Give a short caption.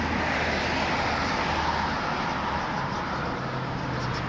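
Road traffic: vehicles passing.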